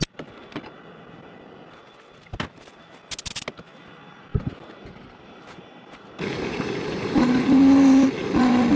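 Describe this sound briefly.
Wood lathe spinning a melted-crayon vase blank while a hollowing tool scrapes out its inside. The cutting comes and goes in several stretches, with quieter gaps between them that hold a few sharp clicks.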